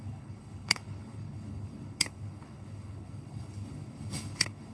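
Computer mouse button clicking three times, a second or two apart, over faint low background noise.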